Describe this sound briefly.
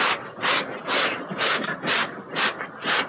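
Rhythmic noises of a person dancing in a small room.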